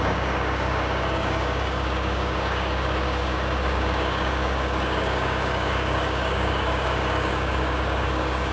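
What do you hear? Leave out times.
Mahindra 4540 compact tractor's four-cylinder diesel engine idling steadily.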